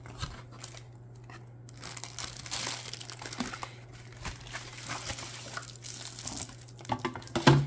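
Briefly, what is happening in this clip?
Cardboard box and plastic wrapping rustling and crinkling as a boxed sealed lead-acid battery is unpacked.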